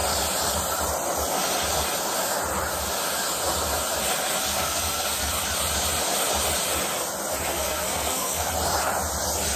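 Canister vacuum cleaner running with a steady hiss of rushing air, its crevice nozzle sucking at a doll head's long hair.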